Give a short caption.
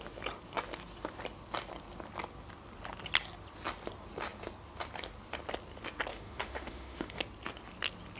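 Close-miked chewing of sushi rolls, with many short, irregular clicks and crackles of biting and crunching.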